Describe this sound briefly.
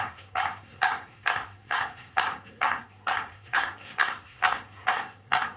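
Ping pong ball bouncing steadily on a robot's paddle plate.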